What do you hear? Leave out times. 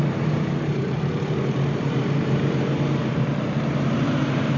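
Side-by-side UTV engine running hard under load while the machine churns through mud, the engine pitch rising and falling as the throttle is worked.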